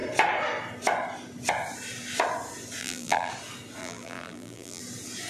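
Knife chopping an onion on a plastic cutting board, dicing it: sharp knocks of the blade on the board roughly every two-thirds of a second, thinning out in the last couple of seconds.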